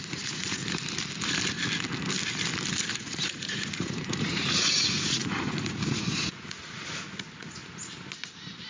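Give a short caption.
Crinkling and rustling of packaging being handled, with scattered sharp crackles.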